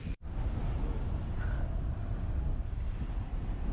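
Wind buffeting the microphone, a steady low rumble, after a brief dropout shortly after the start.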